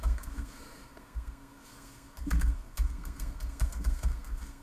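Typing on a computer keyboard: a quick run of keystrokes at the start, a pause of nearly two seconds, then more runs of keystrokes.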